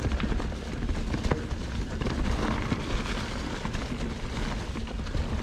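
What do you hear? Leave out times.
Ibis Ripmo AF mountain bike descending a dry leaf-covered dirt trail: Maxxis Rekon tyres rolling and crunching over leaves, with frequent clicks and knocks from the bike over the bumps. Wind buffets the microphone throughout.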